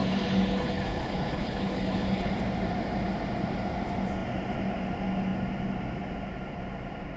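Train running with a steady electric hum over rumbling noise, slowly growing quieter.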